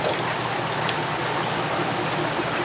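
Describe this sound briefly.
Heavy rain pouring steadily.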